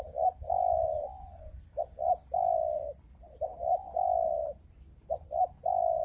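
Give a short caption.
Spotted dove (tekukur) cooing over and over in a steady run of short coos with barely a break between them.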